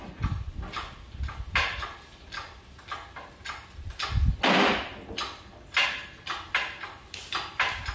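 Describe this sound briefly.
Irregular metal clicks and knocks from hands-on work at a two-post car lift's post and its engine-hoist chain.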